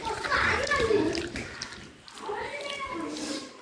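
A child's high voice in two stretches of calling or vocalising, each a second or so long, with a short gap between them.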